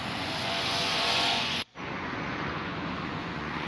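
Road traffic: a car passing close by, its tyre and engine noise swelling to a peak about a second in. The sound cuts out abruptly for an instant at about two seconds, then steady traffic noise goes on.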